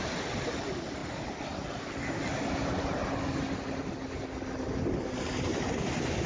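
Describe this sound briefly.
Steady wind on the microphone over beach surf, with the faint, slowly shifting drone of propeller aerobatic planes overhead.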